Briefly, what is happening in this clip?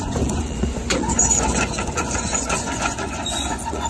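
Heavy earthmoving machinery's diesel engine running under load, with a few sharp clicks and knocks.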